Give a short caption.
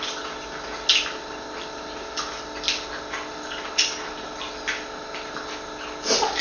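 Close-up eating sounds: wet chewing and lip smacks, heard as many short irregular smacks and clicks, over a steady faint hum.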